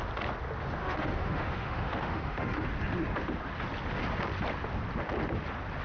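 Sailing catamaran moving through the water: wind rumbling on the microphone, with irregular splashes of water against the hull, the strongest about a second in and again near the end.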